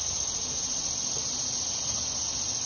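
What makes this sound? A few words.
insects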